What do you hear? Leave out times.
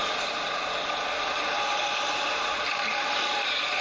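Racing go-kart heard from on board, its motor running continuously at speed, its pitch rising and falling a little through the corners.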